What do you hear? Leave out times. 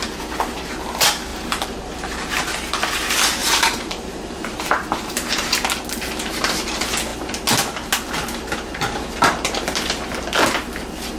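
Irregular clicks, taps and crinkles of kitchen handling as cheese is spread on pizza dough: packaging and a pan or bowl being handled.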